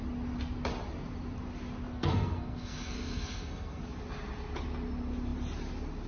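Grappling on foam puzzle mats: gi fabric rustling and bodies shifting, with one sharp thump on the mat a little under two and a half seconds in and a few fainter knocks. A faint steady hum runs underneath.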